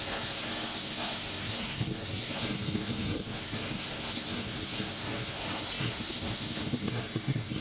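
Steady hiss of steam from Southern Railway unrebuilt West Country 4-6-2 steam locomotive no. 34092 City of Wells, heard from a carriage window as the train runs along, with a low rumble of the train underneath.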